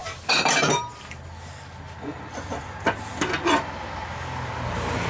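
Crockery and a metal ladle clattering: a loud burst of clinks about half a second in, then a few separate clinks, as a plate and ladle are handled beside a cast-iron Dutch oven. Near the end a soft, swelling scraping noise comes in as the ladle is pushed through the thick sausage stew.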